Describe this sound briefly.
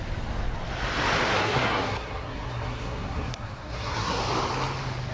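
Small waves breaking and washing up a sandy beach.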